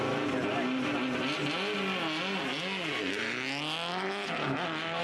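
Subaru Impreza WRC rally car's turbocharged flat-four engine, running steadily for about two seconds and then revved up and down several times in quick succession, with one bigger rise and fall in pitch around the middle and more revving near the end.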